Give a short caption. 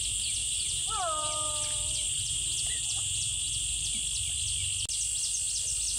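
Rural outdoor ambience: a steady high-pitched insect drone with fast rhythmic chirping, and birds calling, over a low rumble.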